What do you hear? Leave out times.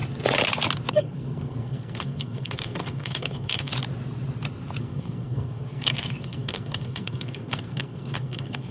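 Hands handling CD albums and their packaging: plastic CD cases clicking and tapping as they are lifted, opened and set down, with short crinkling and rustling of packaging between. A low steady hum runs underneath.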